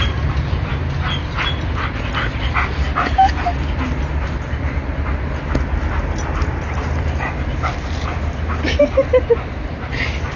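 Two dogs playing chase, with scattered rustles and thuds from their running and a quick run of short high yips and whimpers about eight and a half seconds in. A low steady hum sits underneath.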